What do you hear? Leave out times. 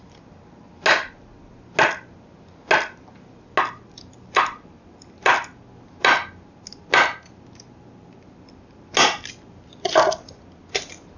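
Chef's knife slicing a chilled log of almond-coated shortbread dough into rounds, each cut ending in a sharp tap of the blade on the counter through parchment paper.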